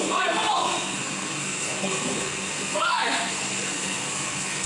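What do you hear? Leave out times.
Short shouts.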